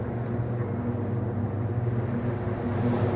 Cullercoats, Sea waves and air flow through found open plastic pipe
Sea waves and air flow through found open plastic pipe
14 January, 12:31